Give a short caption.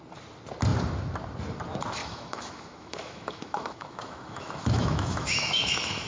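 Table tennis rally practice: quick, repeated clicks of a celluloid or plastic ball off rubber paddles and the table top, echoing in a large hall.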